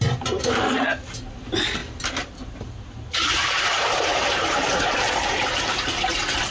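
Water poured from a plastic jug into the copper cooling bowl on top of a traditional raksi still, a steady splashing pour of about three and a half seconds that begins about halfway through. A few short knocks and bumps come before it.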